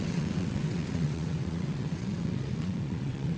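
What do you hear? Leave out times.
Steady low rumble of road traffic, with motorbikes passing on the streets around the park.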